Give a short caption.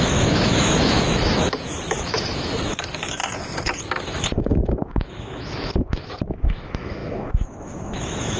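Whitewater rapids rushing and splashing around a kayak, heard from a camera at water level.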